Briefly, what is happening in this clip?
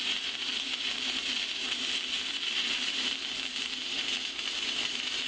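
Stick-welding arc from a 3/32-inch 7018 low-hydrogen rod at about 90 amps DC electrode positive on an AHP Alphatig 200X inverter welder, burning steadily as a bead is run: a soft arc.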